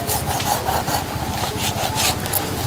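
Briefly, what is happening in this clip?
A small knife slitting open a snake's belly skin and scales, in a run of short scraping, rasping strokes.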